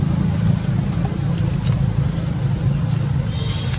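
Steady forest ambience: one constant high-pitched insect tone over a low, even rumble, with a few faint ticks.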